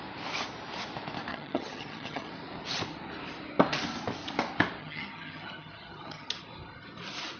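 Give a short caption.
Cardboard boxes being handled and slid about: rustling and scraping, with several light knocks and taps.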